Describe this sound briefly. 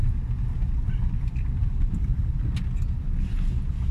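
Car driving over a rough dirt track, heard from inside the cabin: a steady low rumble of engine and tyres.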